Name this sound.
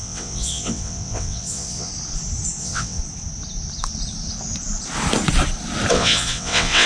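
fishing tackle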